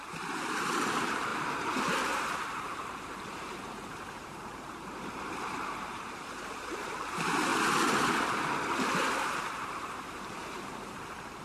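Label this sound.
ocean waves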